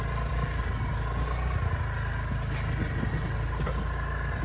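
A motor vehicle engine running steadily at low speed, with a faint wavering whine above the rumble.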